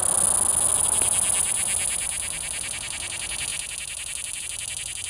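Annual cicada singing: a loud, steady, high-pitched buzz that takes on a rapid pulsing about a second in and eases slightly in loudness toward the end.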